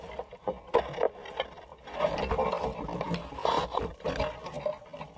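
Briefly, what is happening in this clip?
Brush and branches rustling and scraping, with irregular knocks, as a downed bull moose's head and antlers are pulled and twisted free of the ground.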